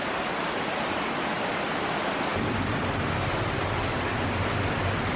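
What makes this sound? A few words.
stream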